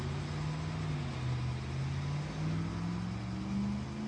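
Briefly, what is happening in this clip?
John Deere 9870 STS combine's diesel engine running while the machine moves.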